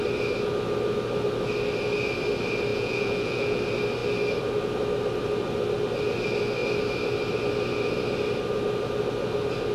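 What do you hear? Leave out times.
Belt grinder running with a steady hum while the corners of a steel forging die are ground against its belt.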